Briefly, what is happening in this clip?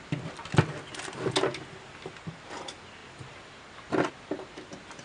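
Irregular clicks, knocks and rattles of hands handling a CRT TV's main circuit board and pushing wire connectors onto it.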